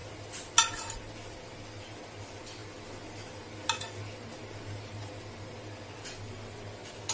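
Metal spoon clinking against a frying pan and a plate while garlic-and-vinegar sauce is scooped out and spread over rice. There are a few short clinks, about a second in, at around four seconds and again near the end.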